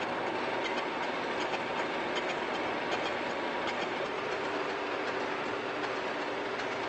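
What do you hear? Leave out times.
Kearney & Trecker 2H horizontal milling machine's big multi-insert face mill turning slowly and cutting the side of a cast iron straight-edge casting under power feed: a steady cutting noise with faint repeated ticks. It sounds like one tooth is doing most of the cutting.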